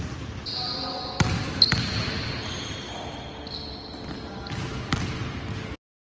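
Basketball bouncing on a hardwood gym floor with sharp knocks, and sneakers squeaking high between the bounces, echoing in a large hall. The sound cuts off suddenly near the end.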